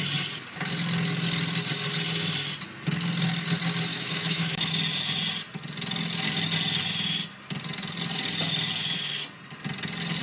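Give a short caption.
A turning gouge cutting into a large charred log spinning on a wood lathe.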